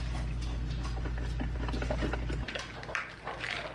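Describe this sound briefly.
Shower water running steadily in a small bathroom over a low hum, with a few bumps and knocks along the way.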